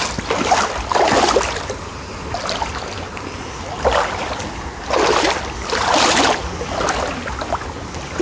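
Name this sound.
footsteps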